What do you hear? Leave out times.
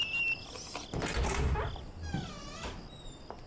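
Crickets chirping in a steady, even rhythm.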